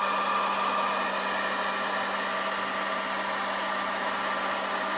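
Paint-stripper heat gun running steadily on its low setting: a constant rush of blown air with a steady hum and whine from its fan motor.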